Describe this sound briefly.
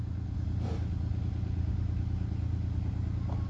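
A small engine idling, a steady low hum that grows slightly louder through the stretch.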